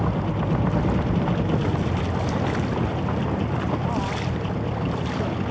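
Ship's engine running with a steady low rumble, under wind noise on the microphone.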